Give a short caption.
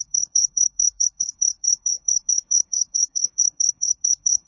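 A cricket chirping steadily.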